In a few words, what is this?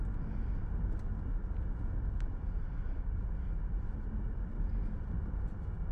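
car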